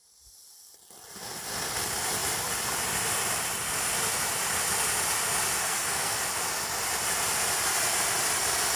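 Peacock fancy ground fountain firework spraying fanned jets of sparks: a loud, steady rushing hiss that starts about one and a half seconds in.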